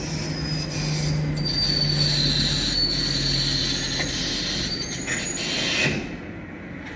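Garwood rear-loader garbage truck's hydraulic packer blade sweeping through the hopper, squealing and grinding as it compacts the rubbish, with the truck's engine running underneath. The squealing stops with a final louder clunk about six seconds in.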